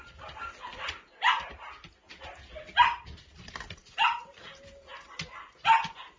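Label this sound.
dog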